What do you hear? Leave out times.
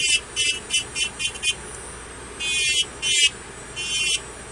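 Electric nail file (e-file) running, its bit grinding around the cuticle and sidewall of a fingernail: a high whine that comes and goes in short bursts as the bit touches and lifts off the nail, over a steady low motor hum.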